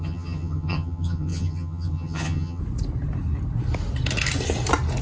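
A person chewing a mouthful of rice and vegetables, with small scattered clicks and a brief scratchy rustle about four seconds in.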